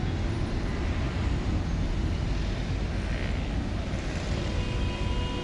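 Steady outdoor ambience at a harbour quayside: an even low rumble with hiss and no distinct events. A faint steady tone comes in during the last two seconds.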